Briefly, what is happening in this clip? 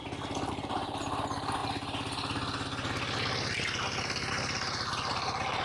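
An engine running steadily at a constant pitch.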